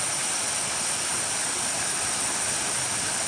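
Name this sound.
insects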